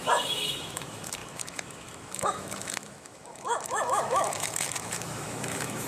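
A dog whining in short, high, wavering cries: one about half a second in, another at two and a half seconds, a longer wavering run of cries around four seconds, and another starting near the end. Clicks and rustles run underneath.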